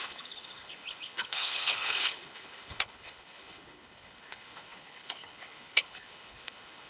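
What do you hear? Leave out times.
Clicks and short scraping rasps of a DT Systems remote bird launcher's frame being folded shut and latched by hand.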